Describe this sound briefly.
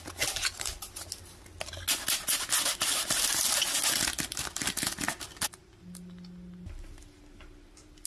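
Close-up handling noise: crackly rustling and scratching of a mesh zip pencil pouch.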